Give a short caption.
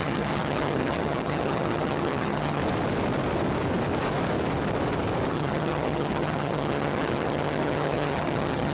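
Loud steady rush of airflow over the microphone during flight in an open motorized hang glider, blended with the drone of its engine.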